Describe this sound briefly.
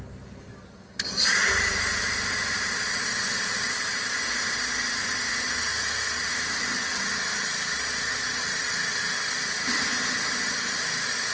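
DeWalt cordless drill running with a sharpening disc in its chuck, grinding on a hatchet or machete blade: a steady motor whine with a grinding hiss.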